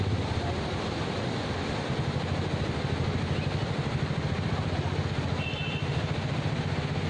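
Muddy river in full flood rushing over rapids: a loud, steady rush of churning water.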